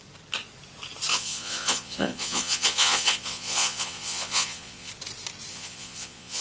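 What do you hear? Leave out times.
Small scissors cutting around a stamped flower image in paper: runs of quick crisp snips, with pauses as the paper is turned, and the light rustle of the sheet being handled.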